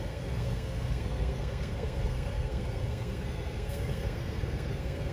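Car idling, heard from inside the cabin: a steady low rumble.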